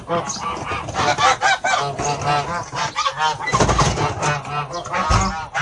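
Domestic geese honking: many short calls overlapping in quick succession, with a couple of dull low thumps a little past the middle and near the end.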